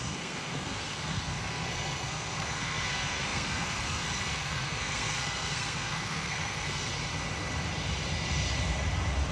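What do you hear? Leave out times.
Jet engines of Blue Angels F/A-18 Super Hornets running on the runway.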